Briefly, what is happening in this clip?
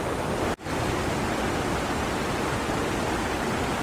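Steady rush of floodwater from an overflowing village tank pouring over a low bank and through fishing nets, with brief dropouts at edits.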